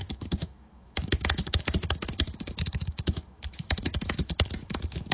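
Fast typing on a computer keyboard: a quick run of key clicks that breaks off briefly about half a second in and again about three seconds in.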